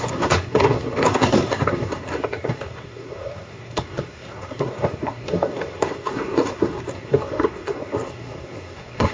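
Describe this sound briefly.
Irregular sharp clicks and knocks of sheet metal as a window air conditioner's control-panel bracket is handled and fitted back into place, with light scraping between.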